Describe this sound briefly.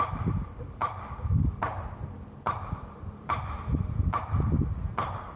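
A long-handled hammer driving a pointed wooden stake into forest ground.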